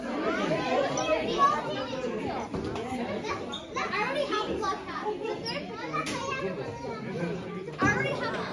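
Children playing amid the overlapping chatter of many voices in a large hall.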